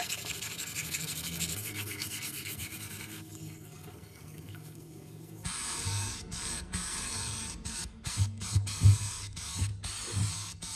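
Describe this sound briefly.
Sandpaper rubbed by hand over the painted steel fuel tank of a Minsk 125 motorcycle: a steady, scratchy rubbing, with a couple of sharp knocks.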